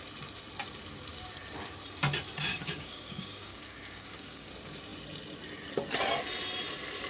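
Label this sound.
frying food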